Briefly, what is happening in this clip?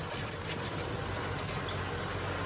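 Kubota tractor's diesel engine running steadily under load, a constant low drone, while its rear rotary tiller churns dry soil with a rough, irregular clatter over the top.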